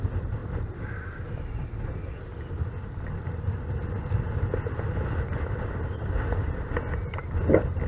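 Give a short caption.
Steady wind buffeting the camera microphone: a low rumble with a thinner hiss above it, rising and falling a little in strength.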